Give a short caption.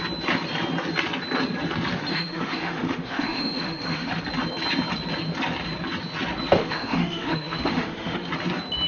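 A cow being milked by hand: streams of milk squirting rhythmically into a metal bucket.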